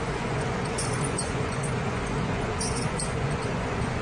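Knitting needles clicking and scraping against each other as stitches are worked, faint short clicks coming in small clusters about every second and a half.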